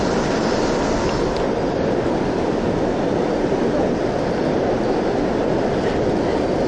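Steady rush of a shallow river flowing over a stony bed.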